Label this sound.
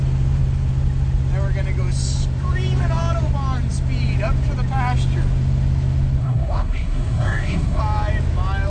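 truck engine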